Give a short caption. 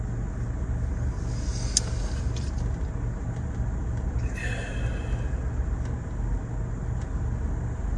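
Steady low rumble of a car driving, engine and road noise heard from inside the cabin, with a few brief, fainter higher sounds over it.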